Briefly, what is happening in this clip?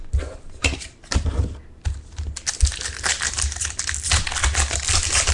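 Foil wrapper of a 2013 Panini Contenders football card pack crinkling and being torn open, with scattered taps and clicks of packs and cards handled on the table.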